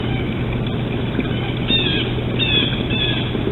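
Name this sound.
songbird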